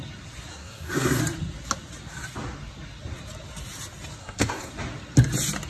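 Kitchen handling noises: a spoon and a glass bowl being handled and a sauce bottle set down on a marble countertop, giving several separate knocks and short rustles, the sharpest a little past the middle.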